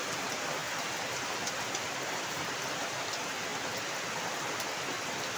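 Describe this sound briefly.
Heavy rain falling steadily onto a flooded yard's standing water and leafy trees: a dense, even hiss of rain with scattered drop splashes.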